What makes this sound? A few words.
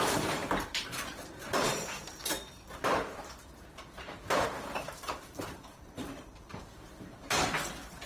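sledgehammer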